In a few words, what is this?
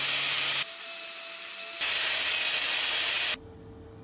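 hiss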